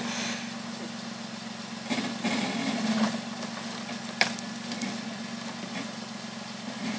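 Jeep Liberty's engine idling steadily, a low even hum. A single sharp click sounds about four seconds in.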